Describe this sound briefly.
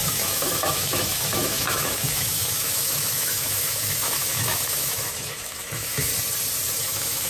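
Curry leaves sizzling in hot mustard oil in a small pan, with occasional short knocks and scrapes as they are stirred.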